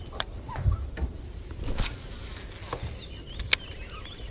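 Baitcasting reel being cranked on a retrieve, with a few sharp clicks. Faint high chirps come in over the last second or so.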